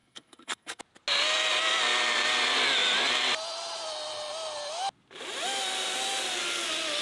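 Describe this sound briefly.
A run of sharp clicks.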